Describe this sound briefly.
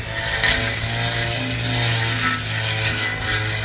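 A small engine running, its pitch shifting up and down, with a steady low hum underneath.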